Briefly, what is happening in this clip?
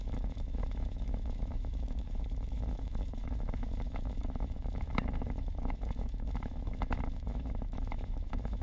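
Steady low rumble of a car driving at highway speed on a wet road, heard inside the cabin: tyre and road noise with the engine underneath.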